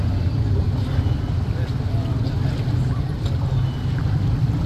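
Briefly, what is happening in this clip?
Outboard motor of a small fishing boat running at low speed as the boat motors slowly in toward the dock: a steady low rumble.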